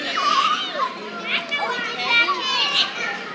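Young children chattering over one another, many high-pitched voices overlapping.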